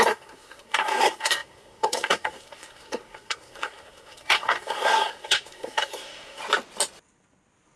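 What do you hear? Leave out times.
Metal bar clamps being handled and tightened across a glued-up panel of wood strips: a long irregular run of sharp metallic clicks, clinks and knocks.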